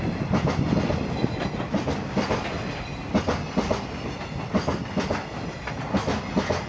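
Container flatcars of a freight train rolling past close by, their wheels clacking repeatedly over rail joints over a steady rumble.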